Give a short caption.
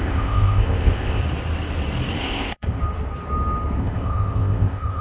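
Steady low rumble of apartment construction-site noise, measuring about 61 to 64 dB(A) on the site's noise display board.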